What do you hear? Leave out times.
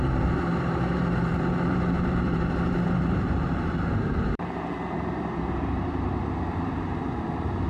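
Kubota M6040SU tractor's diesel engine running steadily under load as it pulls a rotary tiller through flooded paddy mud.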